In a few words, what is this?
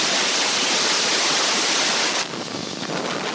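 marble cutter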